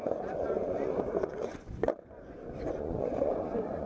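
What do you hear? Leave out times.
Skateboard wheels rolling over rough concrete, a continuous gritty rumble.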